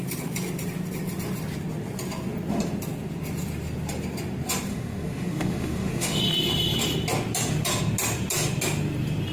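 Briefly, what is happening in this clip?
Scattered clinks and knocks of metal dishes and cooking utensils over a steady low hum.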